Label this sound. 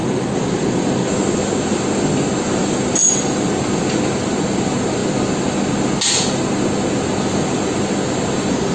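surgical instruments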